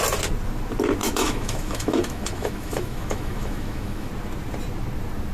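Hands handling electrical wires and small metal crimp connectors at a refrigeration compressor's terminals: a cluster of sharp clicks and clinks in the first second and a half, scattered lighter ticks after, and one more click near the end.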